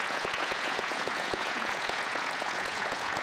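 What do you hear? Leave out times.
Spectators applauding: dense, steady clapping from a small crowd.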